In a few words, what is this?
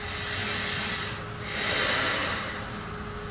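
breathing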